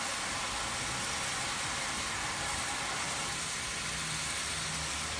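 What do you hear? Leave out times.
Standing GWR Castle class 4-6-0 steam locomotive blowing off steam in a steady hiss, with a low engine hum beneath.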